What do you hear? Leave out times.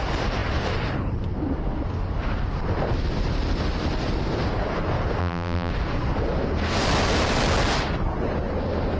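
Heavy wind buffeting a microphone that is travelling at speed, over a low rumble of road and vehicle noise.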